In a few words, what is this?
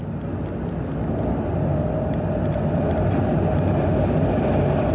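lighter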